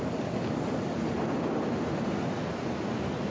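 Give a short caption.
Wind buffeting the microphone outdoors.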